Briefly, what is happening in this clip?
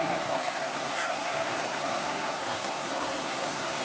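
Water hissing hard from the spray heads of a water truck over its running International DT466 MaxxForce diesel engine, with a steady whine; the sound slowly fades as the truck drives away.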